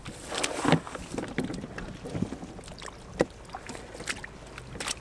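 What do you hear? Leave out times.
Hands splashing and sloshing in shallow muddy paddy water, groping for catfish, in irregular surges, with many small splashes and sharp ticks scattered between them.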